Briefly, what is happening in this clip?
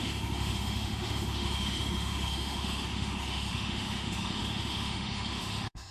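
IMT 549 DV tractor's diesel engine running steadily as it pulls a Vicon 165 rotary mower through tall grass, with a high steady whine over the engine.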